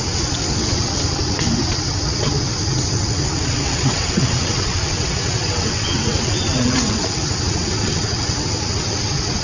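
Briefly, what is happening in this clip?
Steady forest insect chorus, a constant high buzz at two pitches.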